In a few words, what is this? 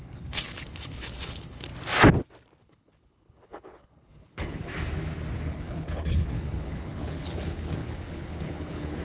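plastic bag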